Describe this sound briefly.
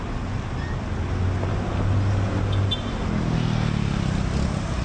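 Street traffic: vehicle engines running and passing close by, over a steady wash of road noise, with engine hum swelling as vehicles go past.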